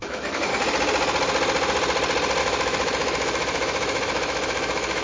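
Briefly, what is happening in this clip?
Multi-needle embroidery machine stitching into a knitted beanie hat, its needle hammering up and down in a fast, steady rhythm.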